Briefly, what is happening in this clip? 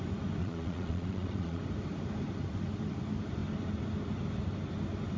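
Cabin noise of a Cessna 208 Caravan in flight: its single PT6A turboprop engine and propeller running steadily, a loud, even drone with a faint high whine above it, heard from inside the cabin.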